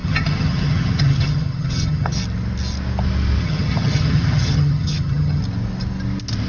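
Screwdriver prying and scraping at a steel wheel hub spacer, with metal clicks and tire-chain links clinking, in short bursts. A steady low machine hum drones underneath.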